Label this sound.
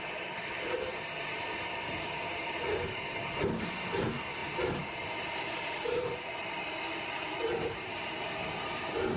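steam locomotive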